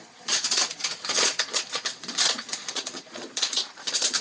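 Irregular rustling and scraping close to the microphone, in quick uneven bursts: handling noise as the phone and the things around it are moved.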